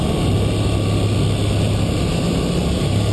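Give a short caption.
2012 Ducati Monster 1100 EVO's air-cooled L-twin engine running under way, its note stepping up and down with throttle and gear changes, over a steady rush of wind noise.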